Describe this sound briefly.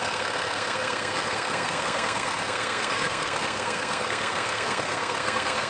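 Sport motorcycle's engine idling steadily while the bike stands still, heard close up from a camera mounted on it.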